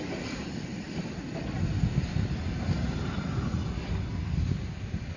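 Passenger coaches of a steam-hauled train rolling past close by: a steady low rumble of wheels on rails that grows louder about one and a half seconds in.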